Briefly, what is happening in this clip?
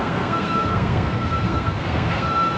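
A heavy site vehicle's reversing alarm beeping over and over at one pitch, over the low rumble of a running diesel engine.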